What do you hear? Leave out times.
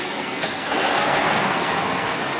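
MAN semi-tractor's diesel engine running as the truck pulls away.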